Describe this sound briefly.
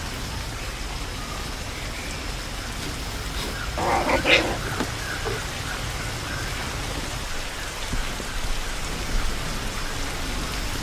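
Steady outdoor hiss with scattered faint chirps and a thin high tone.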